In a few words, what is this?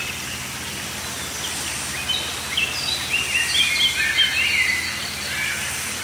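bird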